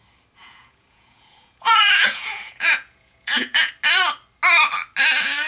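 Baby vocalizing while sucking on his own toes: after a quiet start, a string of short laughing squeals, then one long held squeal near the end.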